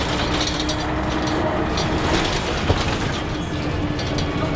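Scania L113CRL bus under way, heard from inside the saloon: diesel engine drone and road rumble with the body and fittings rattling, a bus the uploader calls a rattlebag. A steady hum fades out about three and a half seconds in, and there is a single knock about three seconds in.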